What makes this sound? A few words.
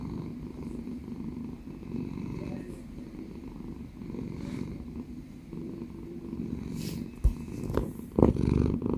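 cat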